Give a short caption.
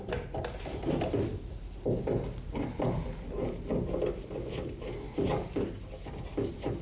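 Truck door window track being handled and fitted into the door shell: irregular clunks, knocks and scraping of metal parts against the door.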